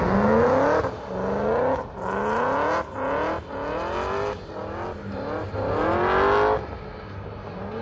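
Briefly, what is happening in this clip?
Supercharged BMW M62B44 4.4-litre V8 in a BMW E30 drift car revving hard in a string of quick rising sweeps, the revs dropping sharply between them.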